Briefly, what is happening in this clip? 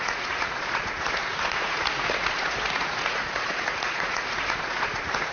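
Large seated audience applauding steadily.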